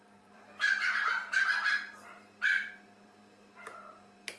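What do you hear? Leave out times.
A dog barking in short bursts.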